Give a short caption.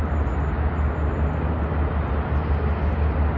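Radio-controlled hydroplane racing boat's motor whining at high speed.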